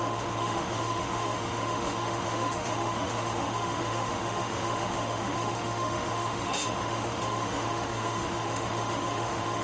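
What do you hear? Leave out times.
Steady mechanical room hum with a thin constant whine, like a running fan or air conditioner.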